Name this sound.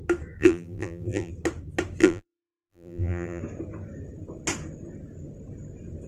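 clicks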